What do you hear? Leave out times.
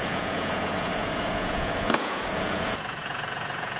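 John Deere 5075E tractor's three-cylinder diesel engine running steadily.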